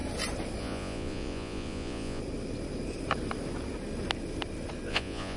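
A metal spoon scooping avocado halves and clicking lightly against an aluminium mess tin and a plastic cutting board, about five small clicks in the second half, over steady low outdoor background noise.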